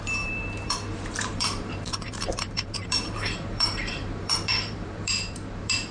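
Metal spoon clinking and scraping against a glass bowl as chopped cucumber is emptied into a steel pot: a dozen or more sharp, ringing clinks at uneven intervals.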